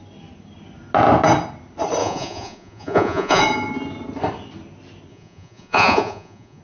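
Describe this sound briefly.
Kitchenware being handled: the food processor's plastic bowl and white ceramic bowls knocked and set down, giving about five separate clinks and knocks, some with a short ring.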